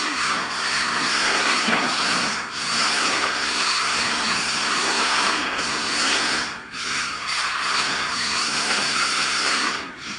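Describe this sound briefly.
Kyosho Mini-Z 1/28 RC car's small electric motor and gears whirring as it drives across a hardwood floor, dropping off briefly again and again as the throttle is eased and picked up.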